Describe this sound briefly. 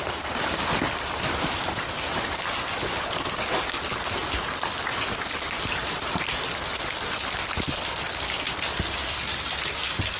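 Steady patter and splash of falling and running water.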